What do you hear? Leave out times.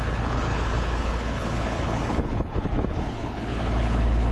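2005 Tempstar Performance 12 SEER heat pump outdoor unit running in cool mode: a steady compressor hum under the rush of the condenser fan.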